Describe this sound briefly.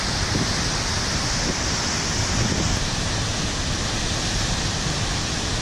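Waterfall roaring: a steady, loud rush of falling water.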